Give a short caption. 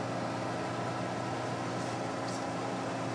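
Warner & Swasey No. 3 turret lathe running under power from its 10 HP three-phase Reliance motor: a steady electric-motor hum, one strong low tone with several higher steady tones over it.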